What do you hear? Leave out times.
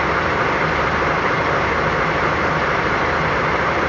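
DD51 diesel-hydraulic locomotive's twin V12 diesel engines idling steadily, a low running hum with a constant pitch.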